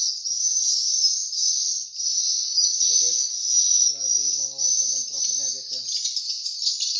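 Edible-nest swiftlets chirping, a dense, unbroken mass of rapid high-pitched calls.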